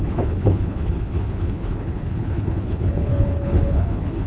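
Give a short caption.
Passenger train running on the rails, heard from inside the carriage: a steady low rumble with scattered light clicks and knocks.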